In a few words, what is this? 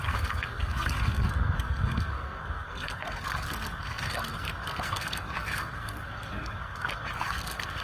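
water splashing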